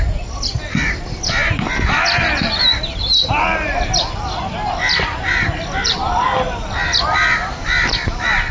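Birds at a baya weaver nesting colony calling: busy chattering mixed with short harsh calls that repeat about twice a second, with a few sharp clicks.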